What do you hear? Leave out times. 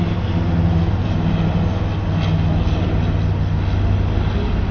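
Twin-engine Canadair amphibious water-bombing plane flying low overhead.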